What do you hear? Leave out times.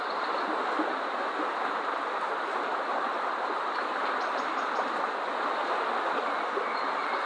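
Fast river water rushing steadily over shallow riffles.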